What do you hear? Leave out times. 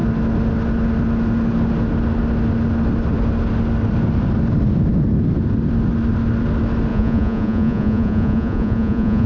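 Sport motorcycle's engine running at a steady freeway cruise, one unchanging pitch, with a constant rush of wind and road noise.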